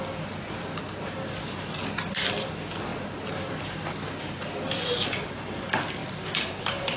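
Scissors cutting paper: scattered snips and clicks, the loudest a single sharp snip about two seconds in.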